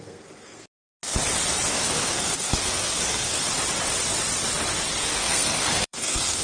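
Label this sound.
pressure cooker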